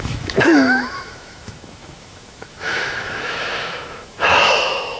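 A four-wood strikes a golf ball with one sharp click at the very start; the shot is struck heavy, catching the ground first. About a second later comes a short groan falling in pitch, then breathy sighs.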